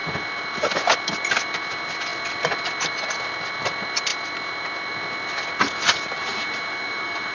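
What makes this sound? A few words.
tool handling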